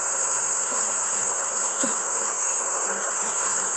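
Steady high-pitched chorus of night insects, unbroken throughout.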